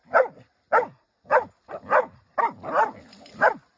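Hunting dogs barking in a steady run of about seven short barks, one every half second or so, as they trail a coyote.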